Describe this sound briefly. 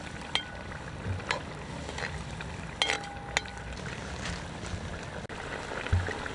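Curry sauce simmering and sizzling in a pan, with several sharp clinks of a utensil against the pan, some ringing briefly, as fish pieces are put in.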